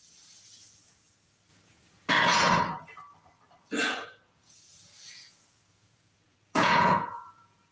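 A loaded 135 lb barbell set down on the floor twice between deadlift reps, about four and a half seconds apart. Each touchdown is a loud thud with a brief metallic ring from the bar and plates. Heavy breathing comes between the reps.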